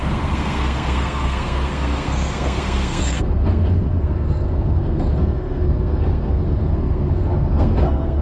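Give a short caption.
Akechi Railway diesel railcar drawing into the platform, growing louder, with scattered clicks.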